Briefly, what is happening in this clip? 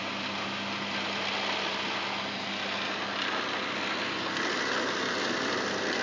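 Electric salça (pepper-paste) machine running: its geared motor hums steadily while red peppers are crushed into pulp, with a rough, shifting grinding noise over the hum.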